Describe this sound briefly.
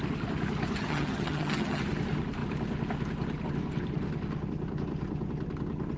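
Outboard motor running at a steady idle hum while a netful of Arctic cod thrashes and splashes at the water's surface.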